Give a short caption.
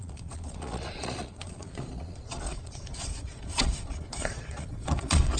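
Hands working wires inside an electrical breaker panel: faint rustling and scraping, with a few sharp clicks and knocks.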